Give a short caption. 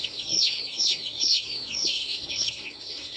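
Several young free-range chicks peeping without a break: a rapid, overlapping stream of high, falling peeps.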